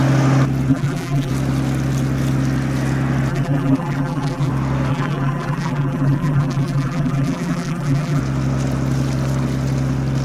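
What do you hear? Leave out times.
A ship's diesel engine droning steadily at one fixed pitch.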